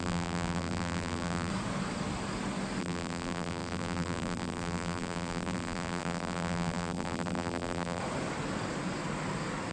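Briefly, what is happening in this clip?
Norfolk Southern freight train of trash containers rolling by on the track: a steady rumble of wheels on rail with a low, even hum underneath.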